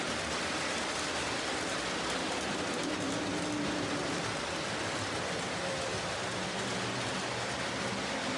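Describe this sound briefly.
Several early-1950s Lionel toy trains running together: a steady, dense rolling noise of metal wheels on the rails, with a low motor hum underneath.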